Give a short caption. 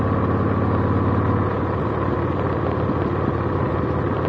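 Cruiser motorcycle engine running while riding on the open road, with wind and road noise over the microphone.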